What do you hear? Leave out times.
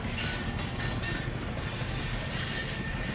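Train wheels rolling over rails: a steady, loud rumble with faint high squealing tones and a hiss that swells now and then.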